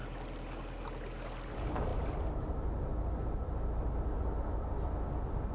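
A narrowboat's engine running steadily while cruising, a low even pulsing hum. About two seconds in, a louder low rumble with wind noise on the microphone comes in and continues.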